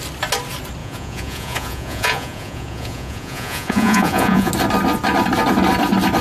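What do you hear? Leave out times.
Workshop handling noises.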